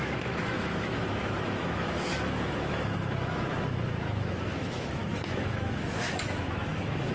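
Steady low hum of a motor vehicle engine moving slowly through street traffic, with road noise.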